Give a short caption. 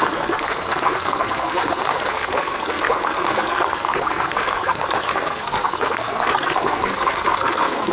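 Aquarium water trickling and splashing steadily, the sound of the external filter's return flow circulating the tank water.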